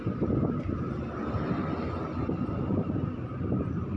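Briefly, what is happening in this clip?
Loaded container ship passing close by under way: a steady engine hum with a constant whine.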